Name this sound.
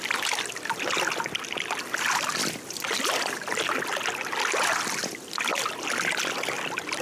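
rowing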